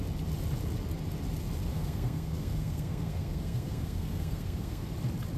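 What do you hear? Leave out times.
Steady low rumble of road noise inside a moving car's cabin, tyres running on a rain-soaked highway.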